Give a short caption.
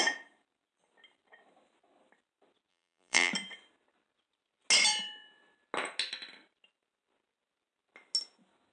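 About six irregular hammer blows driving the old bushing out of a riding mower's front wheel hub, each strike giving a short metallic ring.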